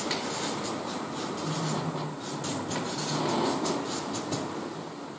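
Marker pen writing on flip-chart paper: a quick run of short scratchy strokes that stops about a second before the end.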